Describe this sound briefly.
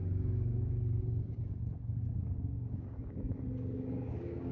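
Road traffic beyond a tall brick wall.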